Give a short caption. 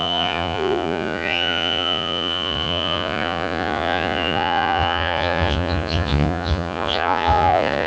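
Arena sound of a basketball game in play: the ball bouncing on the hardwood against steady crowd noise.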